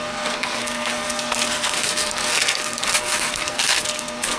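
Trading cards and their foil pack wrapper being handled: an irregular run of crinkling rustles and small clicks, over a faint steady electrical hum.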